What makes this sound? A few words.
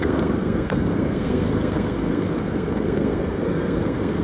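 cat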